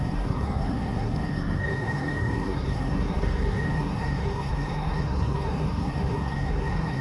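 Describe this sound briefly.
Steady cabin noise of a Brazilian Air Force helicopter with its engines and rotor running, heard from inside the cabin: a constant high whine and a lower hum over a heavy deep drone.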